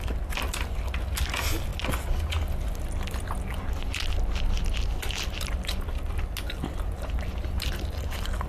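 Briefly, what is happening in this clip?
Close-up eating sounds of a man biting and chewing chicken meat off the bone, with many short clicks and smacks.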